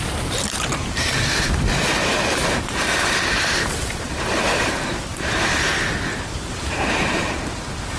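Footsteps and rustling through wet brush and dead leaves on the move, crackling sharply at first, then a softer rustle about once a second that fades toward the end.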